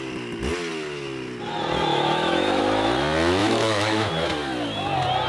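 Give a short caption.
A loud low rumble.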